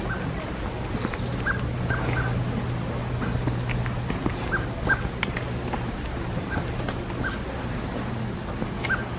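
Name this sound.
birds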